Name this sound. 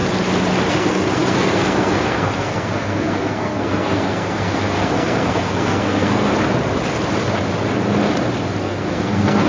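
boat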